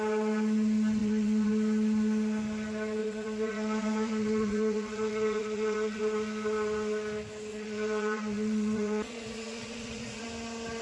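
Electric random orbital sander running on a wooden record player case, heard as a faint steady hum with a string of overtones. Its pitch shifts slightly about nine seconds in.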